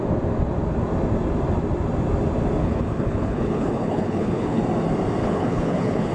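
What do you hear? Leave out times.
Air rushing into a space station airlock during repressurization.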